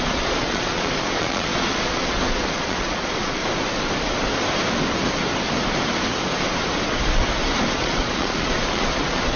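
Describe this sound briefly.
Steady rain pattering, with rolls of thunder rumbling low under it.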